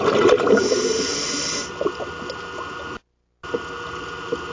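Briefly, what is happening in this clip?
Underwater ambience picked up through the camera housing: a steady hum with scattered clicks and crackles.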